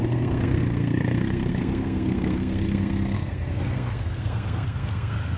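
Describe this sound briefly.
Off-road vehicle engine running steadily as it wades through floodwater.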